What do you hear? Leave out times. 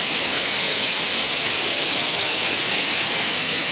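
Steady, even rushing of a 50 m two-tier waterfall falling onto rock.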